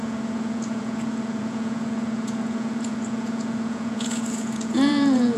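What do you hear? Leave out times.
A person chewing crunchy toast spread with butter and sugar.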